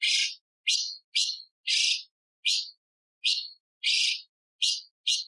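Orange-bellied leafbird singing a string of short, sharp, high notes, about two a second. Several of them are longer, harsher rasping notes.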